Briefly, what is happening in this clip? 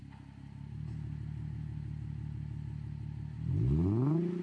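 Nissan 370Z's 3.7 L V6 through a Fast Intentions TDX cat-back exhaust with 12-inch resonators.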